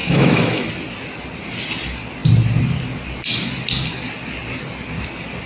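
Soft rustling and handling of a paper wipe as bare optical fiber is wiped clean, with a sharp click a little past the middle and a fainter click just after it.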